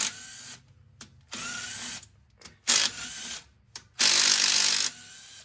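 A cordless power driver runs in about four short bursts as it backs out the 8 mm camshaft retainer bolts on an engine's cylinder head. The longest burst comes about four seconds in.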